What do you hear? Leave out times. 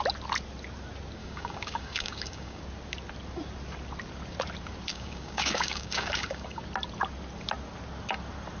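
Hands and bare feet working through wet mud and shallow muddy water: scattered squelches, small splashes and sharp clicks.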